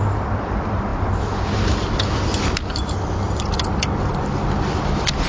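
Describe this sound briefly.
Steady low rumble of highway traffic. A few sharp clicks sound over it as the baitcasting reel is handled.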